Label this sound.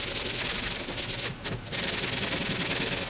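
sandpaper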